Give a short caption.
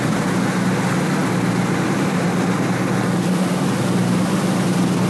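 A CityCat catamaran ferry's diesel engines run steadily under way, a constant drone with a low hum over a rushing hiss.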